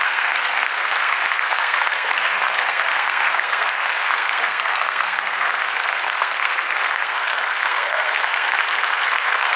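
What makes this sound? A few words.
applause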